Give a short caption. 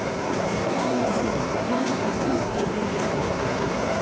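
A steady mechanical hum with a constant low drone, with faint, irregular sharp clicks scattered through it.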